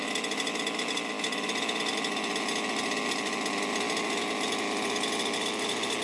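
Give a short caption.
Water-cooled RCMK twin-cylinder two-stroke engine in an HPI Baja 5SC RC car running steadily on a stand during break-in, at about 5,000 rpm.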